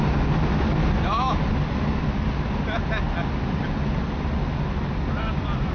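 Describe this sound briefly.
Turbocharged BMW M50 inline-six in an E30, heard from inside the cabin, pulling at full throttle in one gear from very low revs.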